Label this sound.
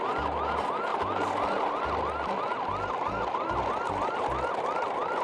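siren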